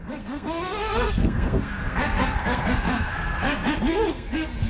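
Nitro engine of a 1/8-scale Mugen MBX7R off-road buggy, an Ultimate M5 3.5 cc two-stroke glow engine, revving up and down under throttle in quick repeated rising-and-falling sweeps, with a steadier stretch about one and a half seconds in.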